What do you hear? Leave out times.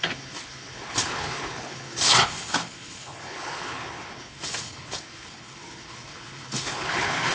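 Model SST screen printer's servo-driven sliding table travelling back and forth.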